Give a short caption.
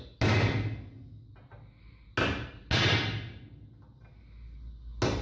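Hammer blows on a metal awning tube clamped in a bench vise.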